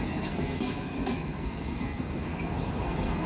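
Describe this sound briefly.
Departing passenger train rolling by on the track: a steady low rumble, with a run of clicks and knocks as the wheels cross rail joints.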